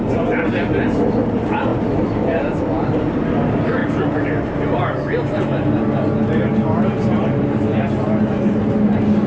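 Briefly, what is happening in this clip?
Cabin of a 1954 Canadian Car-Brill T48A electric trolley bus under way: steady running noise of the moving coach with a low hum, heard through open windows, under passengers' chatter.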